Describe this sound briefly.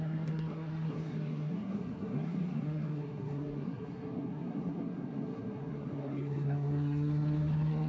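Mitsubishi Lancer Evolution IX GT wagon's engine heard from inside the cabin under hard throttle on a track lap. Its pitch climbs in long pulls and dips back with brief lifts.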